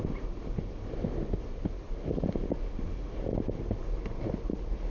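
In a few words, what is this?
footsteps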